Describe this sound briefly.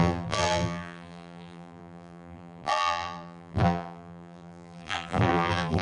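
Pots and pans clanking and cupboard doors knocking as cookware is taken out.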